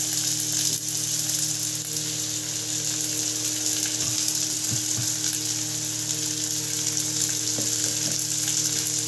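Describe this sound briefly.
Chopped onions frying in hot oil with cumin seeds in a steel kadhai: a steady sizzle, with a few short clicks.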